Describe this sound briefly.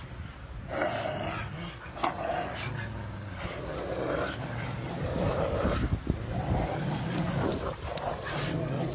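Rottweilers and a Caucasian shepherd dog growling in repeated low, rough bouts as they wrestle and tug at each other in rough play.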